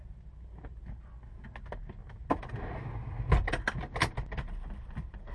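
Clicks and knocks from a pilot handling the controls and seat inside a Cessna 172SP cockpit, with a cluster of sharp clicks about two and a half to four seconds in, over a low steady rumble.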